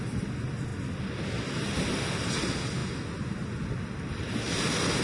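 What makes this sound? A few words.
waves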